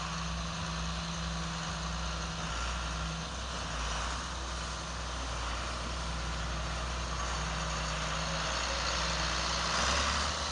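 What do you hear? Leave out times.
John Deere 4855 tractor's turbocharged six-cylinder diesel running steadily under load while its grain cart's auger unloads grain.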